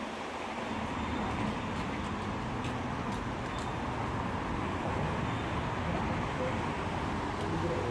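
Steady city traffic noise, the rumble of passing road vehicles, growing a little louder about half a second in.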